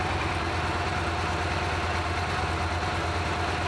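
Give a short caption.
2014 Victory Cross Country Tour's 106 cubic-inch V-twin idling steadily just after starting.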